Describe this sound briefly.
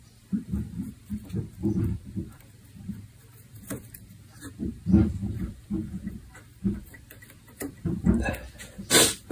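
Small nail scissors snipping and tugging at cord binding wrapped round a wooden gun stock: faint, scattered handling sounds.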